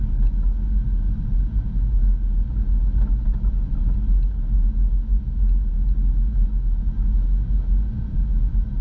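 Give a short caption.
Steady low rumble of a vehicle heard from inside its cabin as it drives along a snow-packed road: engine and tyre noise, even throughout.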